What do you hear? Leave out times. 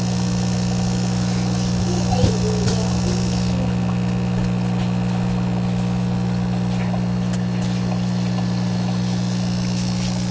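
Steady low hum of an aquarium air pump driving sponge filters turned up high, with air bubbling up through the water.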